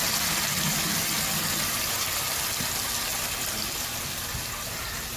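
Masala paste of onion, ginger, garlic, tomato and yogurt frying in hot oil in a deep pan: a steady sizzling hiss that slowly fades a little.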